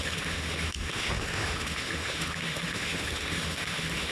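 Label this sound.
water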